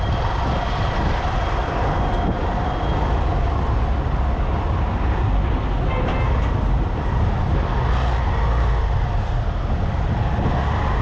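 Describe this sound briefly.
Road and traffic noise from a vehicle driving on a busy highway: a steady rumble of engine and tyres, with a few short horn toots from the traffic.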